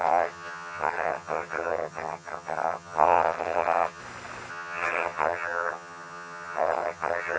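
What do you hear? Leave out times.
An open radio communications loop hissing steadily with a low electrical hum, cut off above the treble.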